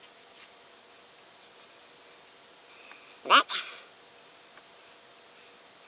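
Foam brush stroking wood stain onto a pine reindeer figure, with faint scratchy strokes. About three and a half seconds in, a single short, loud sound rises sharply in pitch.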